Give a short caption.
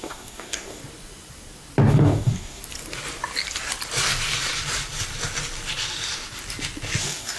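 Hot tea being drunk from a saucer close to the microphone.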